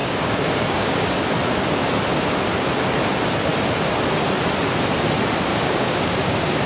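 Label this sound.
river rapids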